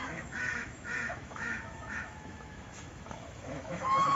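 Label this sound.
poultry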